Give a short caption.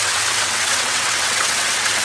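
A steady, even rushing hiss with no breaks, with faint low held tones underneath.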